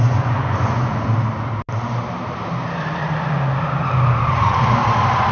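Opel Manta A 1900's four-cylinder engine running hard as the car drifts, with tyres squealing on the concrete in the second half. The sound cuts out for an instant about one and a half seconds in.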